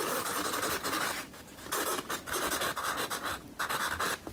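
Sharpie permanent marker writing a cursive signature on the back of a stretched canvas, the felt tip scratching across the fabric. It writes in three runs of strokes, with short pauses about one and a half seconds in and near the end.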